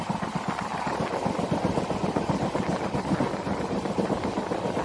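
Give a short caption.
Steady running noise inside a passenger train coach as the train moves along, with a faint high tone a few times.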